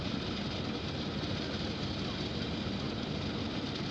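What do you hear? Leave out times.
A large John Deere four-wheel-drive tractor's diesel engine running steadily as it tows a wagon, heard from the wagon just behind it, with wind on the microphone.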